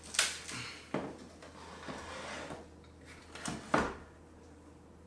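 Handling noise: a thick EV charging cable being unwrapped and laid down and the charger's plastic housing moved on a tabletop, giving a few sharp knocks with rustling and scraping between them.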